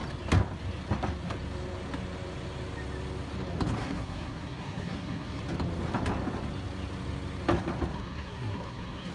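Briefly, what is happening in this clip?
Split-body side-loader garbage truck's engine revving to drive the hydraulic cart tipper as it dumps a cart.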